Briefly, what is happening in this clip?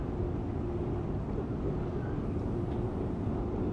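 Long escalator running under a rider.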